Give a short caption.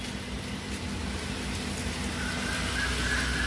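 Steady low mechanical hum.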